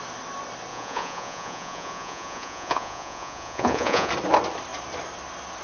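Light kitchen handling sounds over a faint steady hum: a few single clicks, then a brief clatter of knocks and rattles about three and a half seconds in.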